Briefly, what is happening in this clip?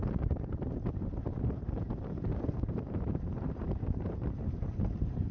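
Motorcycle engine running while the bike is ridden along a bumpy dirt lane, heard from the rider's seat, with a steady rumble and a constant patter of small knocks and rattles.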